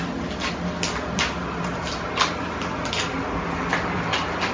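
Slime being kneaded by hand, bouncing modelling clay being worked into the slime base to make butter slime. It gives faint, irregular sticky clicks and squishes, roughly two or three a second.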